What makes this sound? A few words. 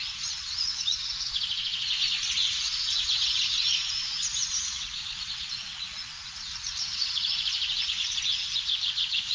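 animal chorus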